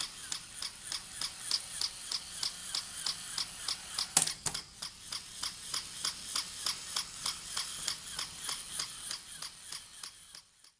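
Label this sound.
toy motor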